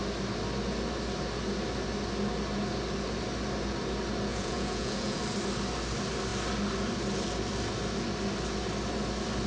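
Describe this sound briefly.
Large homemade disc sander running steadily, its motor humming under a loud rushing noise as a small wooden drawer is pressed against the sanding disc to take off bandsaw marks and glue lines. The hiss of the sanding grows brighter at times as the wood bears on the disc.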